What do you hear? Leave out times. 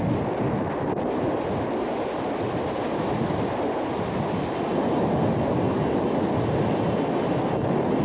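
Wind rushing over the microphone on a moving Royal Enfield 350 motorcycle.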